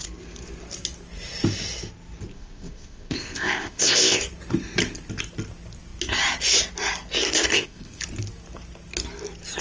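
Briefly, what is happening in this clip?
Close-miked chewing and crunching of a person eating by hand, with many short sharp mouth clicks and bites over a steady background hum.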